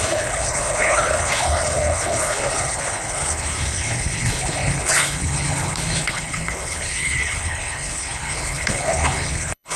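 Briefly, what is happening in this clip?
Countryside morning ambience: scattered bird calls over a low rumble of wind and handling noise on a walking phone's microphone.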